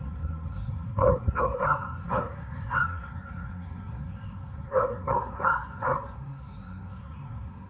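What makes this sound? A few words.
dog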